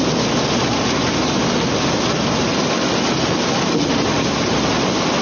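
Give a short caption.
Steady, dense rushing noise of cobblestones sliding out of a barge's hold during unloading, with a few faint knocks of stone on stone.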